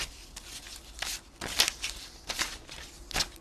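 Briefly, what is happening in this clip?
Paper banknotes and cash envelopes being handled and sorted: continual rustling, crinkling and flicking of paper.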